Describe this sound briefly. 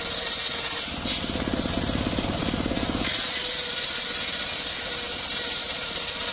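Large circular saw blade on a homemade belt-driven sawmill ripping acacia timber into boards, a loud continuous high-pitched rasp over the machine's running drive.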